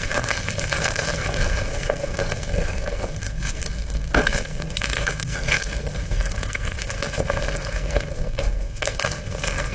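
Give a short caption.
Hands squishing and kneading thick wet gym-chalk paste over a block of gym chalk, with irregular wet squelches and crackles.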